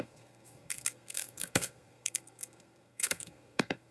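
About a dozen sharp, irregular clicks from a computer keyboard and mouse, with short gaps between them: keystrokes and clicks while switching applications and opening the browser's developer tools.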